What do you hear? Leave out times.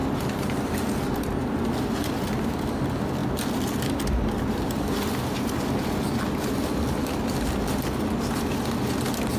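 Strips of palm leaf rustling and crackling as they are woven by hand, with small scattered clicks over a steady low hum.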